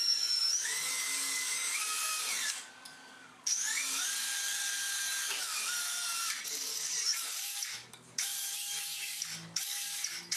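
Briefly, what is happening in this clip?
Hand file scraping in repeated strokes across the edge of a thin metal plate held in a vise.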